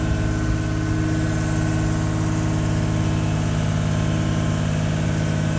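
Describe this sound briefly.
Engine of an aerial boom lift running at a steady speed while its platform is moved: a constant low drone.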